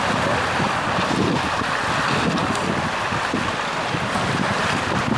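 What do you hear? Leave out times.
Wind buffeting the microphone in irregular low thumps, over a steady rushing hiss of wind and the choppy river water.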